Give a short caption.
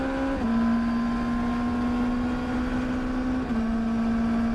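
2021 Suzuki Hayabusa's 1340 cc inline-four engine pulling through the gears.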